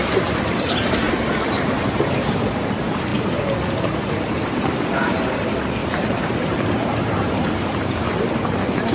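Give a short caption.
Shallow brook flowing and splashing over a small drop: a steady rush of running water.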